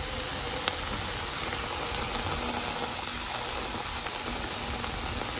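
Scrambled eggs with melted cheese sizzling softly in a frying pan, a steady hiss, with two small clicks about one and two seconds in.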